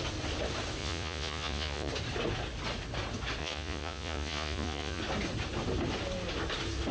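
Sheep eating fresh-cut grass from a wooden trough: irregular crunching and rustling clicks as they pull at and chew the grass, over a steady low rumble.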